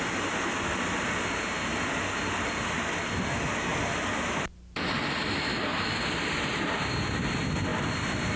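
Steady hiss and working noise inside the cab of a K-36 narrow-gauge steam locomotive pulling a heavy train upgrade. The sound cuts out for a moment near the middle, then faint regular exhaust beats come through about once a second.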